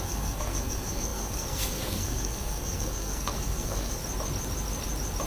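A cricket chirping in rapid, even pulses, high-pitched and steady, over a low hum.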